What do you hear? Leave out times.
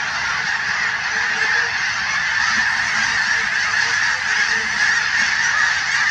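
A very large flock of snow geese in flight, calling all at once in a dense, unbroken chorus of honks.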